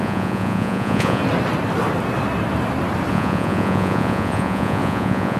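Steady city street traffic ambience: a low engine hum over a continuous wash of road noise.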